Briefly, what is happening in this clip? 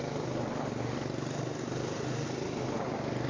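Motorcycle engine running steadily at high revs as it circles the wall of a wall-of-death drum.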